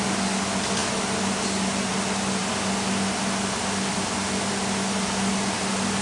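Steady hum and hiss of commercial kitchen equipment running, with a constant low tone throughout.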